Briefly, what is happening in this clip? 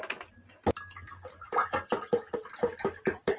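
Wet mouth noises of eating close to the microphone.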